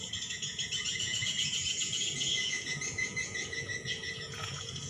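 Swiftlets calling: a dense, continuous chorus of high-pitched twittering and chirping, with quick repeated notes.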